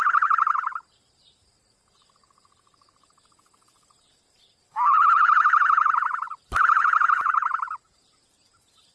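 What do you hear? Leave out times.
Ostrich calls.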